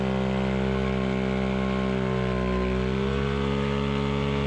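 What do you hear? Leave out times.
Honda Wave 125i's single-cylinder four-stroke engine held at high revs in a stationary burnout, the rear Shinko SR898 road tyre spinning on asphalt.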